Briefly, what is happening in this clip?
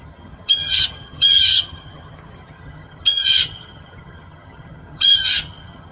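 Blue jay giving harsh alarm calls, a warning.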